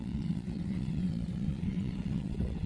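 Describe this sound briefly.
Tracked rice combine harvester running steadily as it harvests, its engine a constant, unchanging drone.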